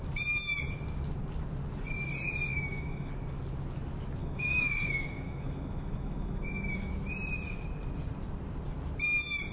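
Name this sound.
owl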